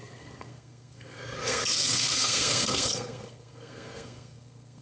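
Bathroom sink tap turned on, water running into the basin for about a second and a half, then shut off.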